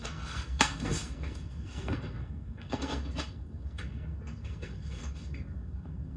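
Handling noises on a craft table: a sharp knock about half a second in, then rustling and light clicks. A steady low hum runs underneath.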